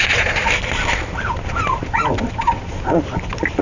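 Young pit bull puppies squeaking and whimpering as they play-wrestle: a string of short, high, falling squeaks, with a louder, lower yelp near the end.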